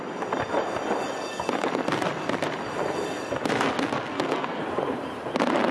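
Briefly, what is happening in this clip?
Fireworks going off in a dense, continuous barrage.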